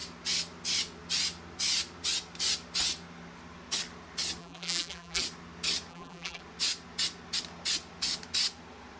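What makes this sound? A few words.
spray can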